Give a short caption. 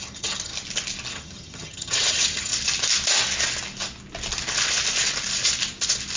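Foil trading-card packs being torn open and their wrappers crumpled: a continuous run of irregular crinkling rips.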